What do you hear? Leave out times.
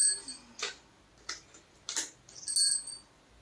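Small hard objects being handled and set down: scattered light clicks and taps.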